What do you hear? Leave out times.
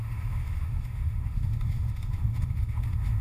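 Vehicle sitting with a steady low rumble.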